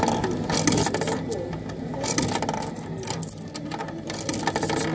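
Coins clicking and clinking against metal as they are fed into the coin slot of a coin-operated kiddie ride, a run of small irregular clicks.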